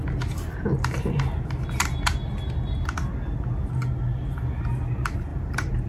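Scattered plastic clicks and taps from handling the Feiyu Vlog Pocket 2 gimbal's folding arm and phone clamp, over a steady low hum.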